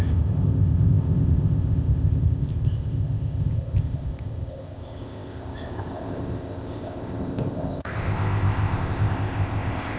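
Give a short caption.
Road traffic on a busy boulevard.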